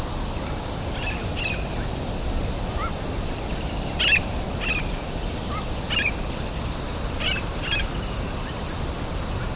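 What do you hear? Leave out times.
Crickets trilling in a steady high chorus.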